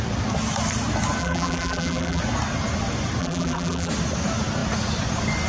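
Steady low background rumble with a sharp click about half a second in and a few faint short high tones.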